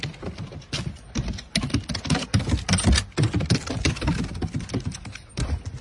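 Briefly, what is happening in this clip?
Dense, irregular patter of knocks and thumps from a dog's paws running over hollow modular pump-track ramps, over a steady low rumble.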